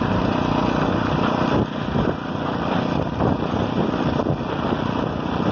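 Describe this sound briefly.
Motorized bicycle's small engine running steadily under way, mixed with road and wind noise.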